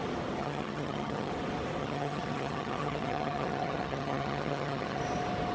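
Steady background hiss with a faint, even hum-like tone, as from an appliance or fan running in the room.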